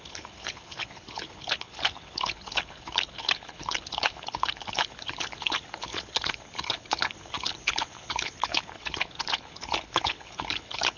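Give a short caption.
A dog lapping up liquid soup from a plate.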